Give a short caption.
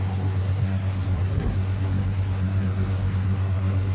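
Engine of the Tahoe Queen paddlewheel boat running steadily: a deep, loud hum with a fast, even pulse.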